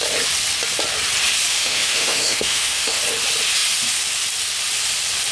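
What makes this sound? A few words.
frying food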